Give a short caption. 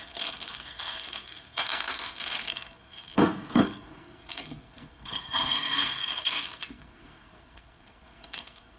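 Small steel eyelets clinking and jingling in repeated handfuls as they are picked from a bowl and dropped into the first stage of a MAC 9mm suppressor tube.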